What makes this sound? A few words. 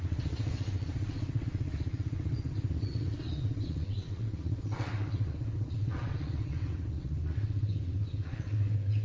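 motorcycle engine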